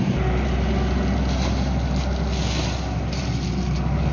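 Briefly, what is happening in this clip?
Hyundai 210 crawler excavator's diesel engine running under working load, its low note stepping up and down a few times as the hydraulic arm digs and swings the bucket.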